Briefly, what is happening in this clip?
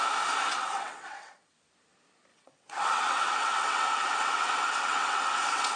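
Hair dryer blowing hot air onto the acrylic-painted eyes of a fishing lure to heat-set the paint.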